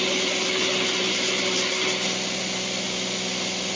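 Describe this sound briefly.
Steady drone of a small floatplane's engine and propeller heard from inside the cockpit in flight, with rushing air noise.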